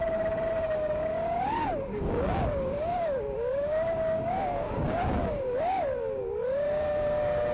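FPV racing quadcopter's Dragonfly Hurricane 2207 KV2500 brushless motors and three-blade props whining in flight. The whine holds steady, then rises and falls in pitch several times in quick swings as the throttle changes during turns, with rushes of wind noise, before settling steady again near the end.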